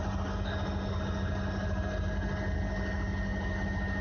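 Light aircraft's engine and rotor or propeller droning steadily, heard from inside the cockpit: one unbroken low hum with a fast throb beneath it.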